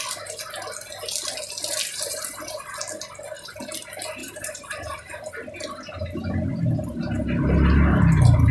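Water jet from a homemade pump's outlet pipe splashing onto wet wooden boards, over a steady hum from the pump's washing-machine motor. A low rumble builds about two-thirds of the way in.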